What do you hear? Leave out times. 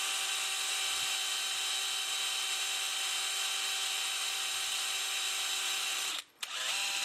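Electric drill running steadily, boring a pin hole down through the cracked cast-iron deck of a Willys L-head engine block, the first step of a Lock-N-Stitch crack repair.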